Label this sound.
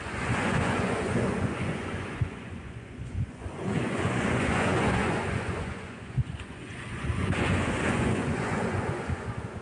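ocean waves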